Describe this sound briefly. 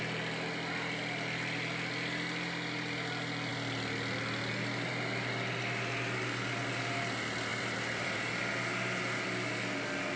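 New Holland 3630 three-cylinder diesel tractor engines running under load while the chained tractors pull against each other.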